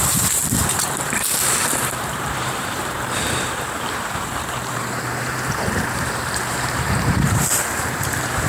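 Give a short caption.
Footsteps on dry leaf litter and twigs.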